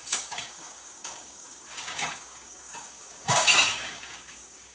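Hard household objects being handled and taken down from a wall: a few small knocks and clinks, then a louder clatter about three and a half seconds in.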